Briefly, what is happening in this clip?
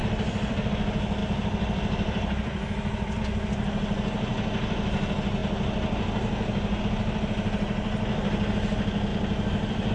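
Semi truck's diesel engine running at a steady low idle, heard from inside the cab, an even drone with no revving.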